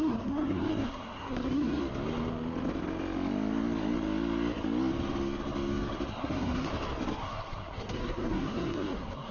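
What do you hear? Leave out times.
Husqvarna TE250i two-stroke dirt bike engine revving up and down over and over, its pitch climbing and dropping as the rider works the throttle on the trail.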